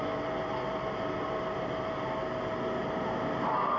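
Steady mechanical hum with a constant mid-pitched tone, growing briefly louder near the end.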